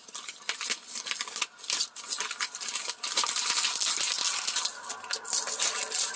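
Clear plastic bag crinkling and rustling with small clicks as a notebook is handled and worked out of it. The rustling gets busier about halfway through.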